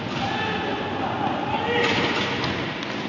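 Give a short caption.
Inline hockey game sound: players' shouts and calls over arena noise, with several sharp knocks of sticks and ball against the floor and boards.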